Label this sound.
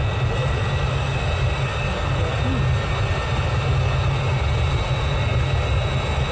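jet engine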